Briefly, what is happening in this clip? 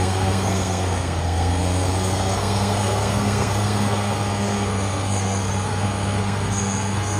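CAT D6R XL crawler bulldozer's diesel engine running under load.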